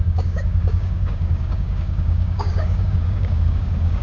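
Side-by-side buggy's engine running steadily at low speed, with scattered clicks and knocks from the buggy working over a rough, rutted track.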